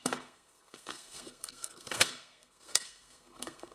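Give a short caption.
Hand tools clicking and knocking together as they are rummaged through for a screwdriver.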